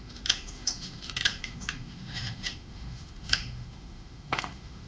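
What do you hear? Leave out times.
Wet slate pencils and slate bars handled and rubbed by hand, clicking and scraping against each other in many irregular sharp clicks.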